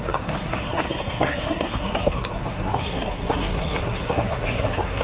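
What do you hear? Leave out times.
Thick goat-trotter curry bubbling steadily in a metal kadhai, with many small irregular pops.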